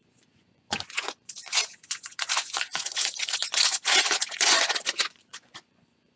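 A foil wrapper of a 2018 Topps Chrome baseball card pack being torn open and crinkled by hand. The crackling tear starts about half a second in and runs for about four seconds before stopping.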